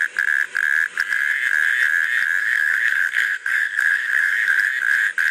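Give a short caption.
Male natterjack toads calling in chorus: a loud, continuous, rapidly pulsed churring held at one pitch, the breeding-season advertisement call made with the throat sac inflated.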